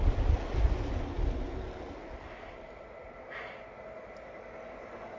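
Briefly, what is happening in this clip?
G scale model freight cars rolling past close by on track, a loud, uneven low rumble.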